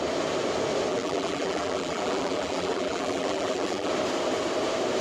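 Inside a moving Ezh3-type Moscow metro car (Em-508T): the loud, steady rumble of the train running through the tunnel, wheels and running gear droning without a break.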